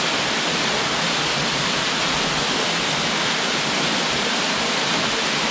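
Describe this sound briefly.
Minoo Falls, a waterfall about 33 m high, pouring steadily into its plunge pool: an even, unbroken rush of falling water, more hiss than rumble.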